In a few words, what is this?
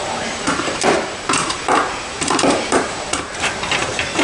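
screwdriver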